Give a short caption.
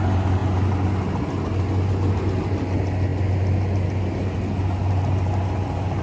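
Kubota combine harvester's diesel engine and machinery running while it cuts rice: a loud, steady drone with a low hum that pulses regularly.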